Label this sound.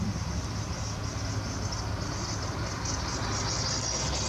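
insect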